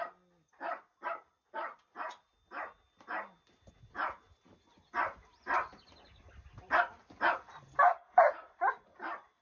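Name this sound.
dog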